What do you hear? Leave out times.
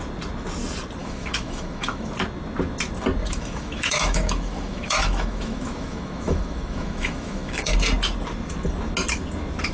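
Metal chopsticks clicking and scraping against a ceramic plate in irregular light taps, with a few louder clatters of dishware later on.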